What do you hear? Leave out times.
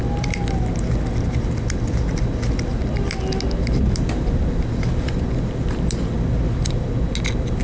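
Small clicks and scratches of fingers handling and fastening small metal bolts, washers and nuts on 3D-printed plastic parts, over a steady low hum.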